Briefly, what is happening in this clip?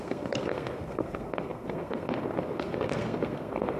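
Fireworks display.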